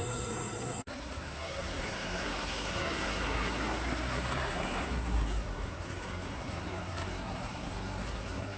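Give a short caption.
Cars and trucks moving slowly in a queue, a steady engine rumble.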